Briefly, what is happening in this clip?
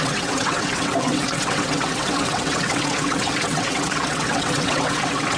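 Running water: a steady, unbroken rush and trickle.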